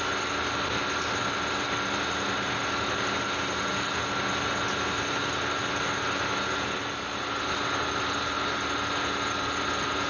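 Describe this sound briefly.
Milling machine running steadily as an end mill takes a cleanup pass along a slot in a metal part under slow power feed, a steady whine over cutting noise.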